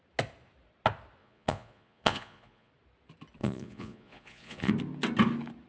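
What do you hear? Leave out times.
Wood being chopped: about sixteen sharp knocks in uneven runs.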